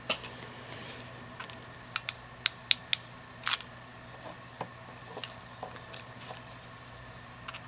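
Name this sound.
clicks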